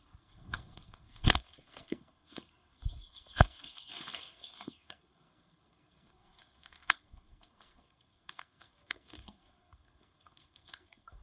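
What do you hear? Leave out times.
Scattered snips and cracks of a bonsai cutter biting chunks out of a ficus trunk.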